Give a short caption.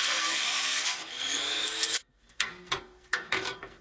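Hand-held power tool with a cutting wheel grinding into sheet-steel floor panel, its motor pitch wavering as the load changes.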